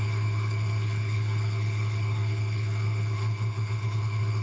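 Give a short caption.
CNC milling machine running steadily with coolant spraying as it machines a logo into the top of a metal oil/air vapor separator part: a strong, even low hum with steady whining tones above it.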